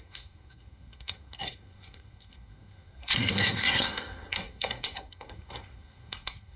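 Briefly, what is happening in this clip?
Small metal clicks and scrapes of hand tools on the valve adjuster of a Honda CB350 engine as its lock nut is tightened against the rocker arm shaft.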